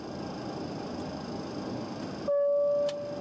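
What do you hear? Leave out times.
Steady cockpit noise of a Boeing 737-300 taxiing.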